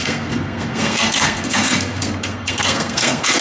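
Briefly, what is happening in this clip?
Steel band saw blade clinking and scraping against the wheels and blade guides of a metal-cutting band saw as it is fitted by hand.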